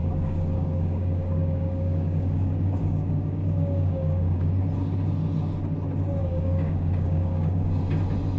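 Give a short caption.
Excavator's diesel engine running steadily under load, heard from inside the cab, with a thin hydraulic whine that dips briefly now and then as the boom and bucket work. A few sharp knocks stand out over the engine.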